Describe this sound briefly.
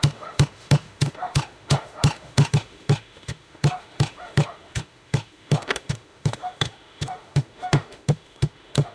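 Stone pestle pounding garlic and chili in a stone mortar.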